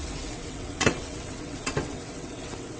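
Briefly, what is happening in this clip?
Two wooden spatulas stirring rice and sausages through a sizzling tomato sauce in a frying pan.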